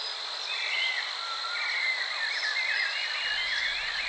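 Forest nature ambience: a steady high-pitched insect drone under a chorus of short, quick chirping animal calls that grows denser after the first second or two.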